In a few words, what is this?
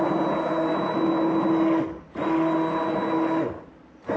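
stick blender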